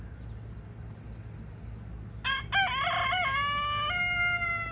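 A rooster crowing once, starting about halfway through: a few broken opening notes, then a long held final note that falls slightly in pitch.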